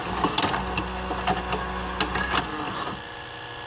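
A faint mechanical whir, like a small motor, with a few sharp clicks scattered through it, cutting off about three seconds in and leaving a faint hiss.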